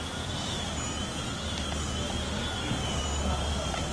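Distant engine rumble, slowly growing louder, with a faint high whine that wavers gently in pitch.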